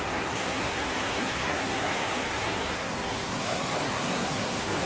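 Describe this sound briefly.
Steady rush of a mountain creek pouring over rocky cascades and small waterfalls.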